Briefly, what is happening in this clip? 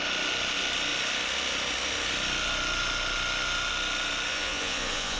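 Corded Chicago Electric reciprocating saw with a metal-cutting blade running and cutting through the nails between two nailed boards, with a steady whine over the rattle of the blade.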